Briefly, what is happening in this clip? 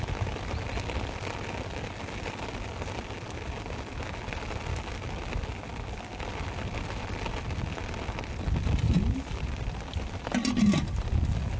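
Heavy rain falling steadily on the water of a flooded wetland.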